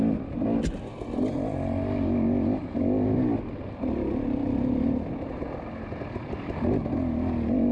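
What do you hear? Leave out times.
Off-road racing dirt bike engine running hard, its pitch wavering up and down as the throttle is worked, with brief drops when the throttle is rolled off.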